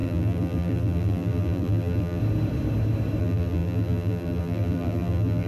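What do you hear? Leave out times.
Steady cabin drone inside a CRJ-900 regional jet climbing out after takeoff: the rear-mounted GE CF34 turbofans and the airflow, a strong low hum under an even rush with a faint high whine.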